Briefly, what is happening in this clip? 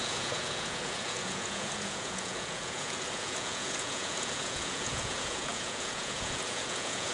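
Very heavy rain pouring steadily, a dense even hiss of rain on surfaces.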